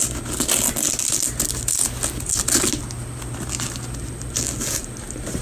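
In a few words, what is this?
Velcro strap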